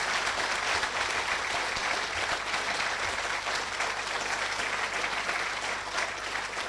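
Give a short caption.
Audience applauding.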